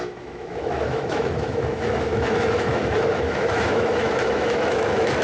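Countertop blender running, blending greens into a smoothie: it starts on low and gets louder about half a second in, then runs steadily at high speed.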